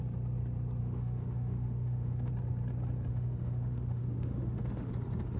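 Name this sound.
UTV engine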